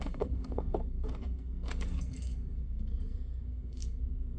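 Costume jewelry (bead necklaces and metal bracelets) clinking and rattling in the velvet-lined drawers of a jewelry box as gloved hands sort through it: a run of light clicks in the first two and a half seconds and another about four seconds in, over a steady low hum.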